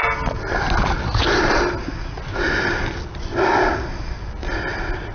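A man breathing hard through the mouth in a steady rhythm of about one breath a second.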